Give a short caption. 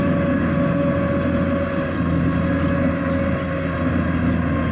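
Distant tractor engine running steadily.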